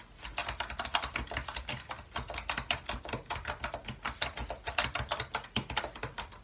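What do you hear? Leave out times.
Typing on a KeySonic 595 compact 75% keyboard with unusual tactile membrane switches.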